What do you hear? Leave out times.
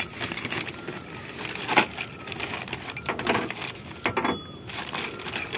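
Small metal hand tools from a chainsaw's tool kit clinking and rattling as they are handled and set down on a wooden table, with a plastic bag crinkling.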